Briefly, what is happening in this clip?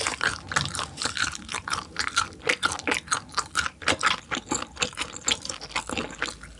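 Close-miked mouth sounds of eating gwamegi (half-dried herring) wrapped with raw vegetables: continuous chewing with a dense run of crisp, wet clicks.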